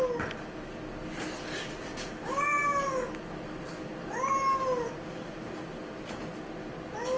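Ginger tabby cat meowing four times, about two seconds apart, each meow drawn out and rising then falling in pitch.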